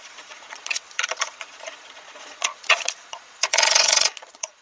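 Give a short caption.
Scattered light clicks and knocks of a board and clamps being handled on a wooden bench.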